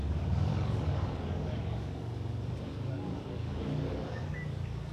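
Low, steady rumble of a motor vehicle engine running, with faint voices in the background.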